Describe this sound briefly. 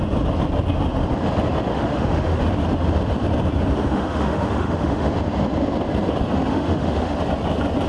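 Freight train's tank cars and covered hopper cars rolling past: a steady, unbroken noise of steel wheels on rail, with the cars rattling.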